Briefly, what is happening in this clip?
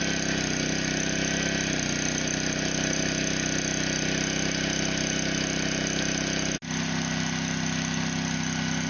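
Engine of a large water pump running steadily as it draws water out of a lake.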